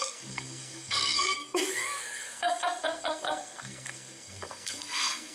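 A man burping several times in low, drawn-out belches. A quick run of sharp clicks comes about halfway through.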